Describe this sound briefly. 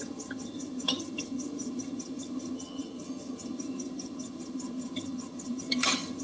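Case lids of an 1888 Elgin gold-filled hunter-case pocket watch being handled and snapped shut and open: a series of sharp metallic clicks.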